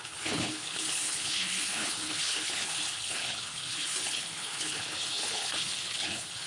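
Boiled potato chunks and spice paste sizzling in oil in a metal kadai while a metal spatula stirs and scrapes them around; the sizzle gets louder about half a second in, with short scrapes of the spatula against the pan.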